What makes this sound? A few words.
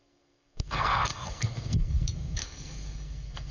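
clicks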